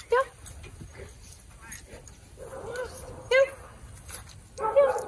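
Seven-month-old Great Dane puppy whimpering in short pitched calls while being walked on a leash.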